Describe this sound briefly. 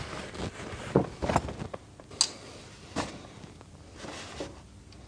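Scattered small clicks and rustling: wire hooks clicking against the grow tent's metal frame poles as they are hung, with the tent fabric being handled.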